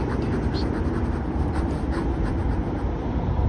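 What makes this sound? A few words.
pen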